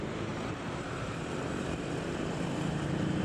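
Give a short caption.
Road traffic.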